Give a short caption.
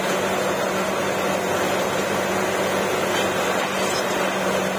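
Truck-mounted borewell drilling rig running steadily while drilling, its compressed air blowing muddy water out of the borehole: a loud, continuous machine noise with a steady low hum.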